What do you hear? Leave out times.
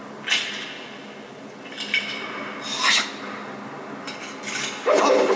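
Movie soundtrack heard off a television.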